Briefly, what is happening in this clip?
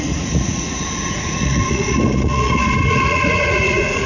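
Class 802 bi-mode express train pulling away from the platform, its traction equipment whining in several tones that climb slowly in pitch as it accelerates, over a low rumble of wheels and running gear.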